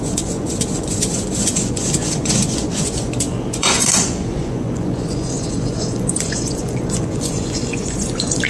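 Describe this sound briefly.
Limes being squeezed by hand over a glass bowl, without a juicer: juice dripping, with small wet squelches and clicks.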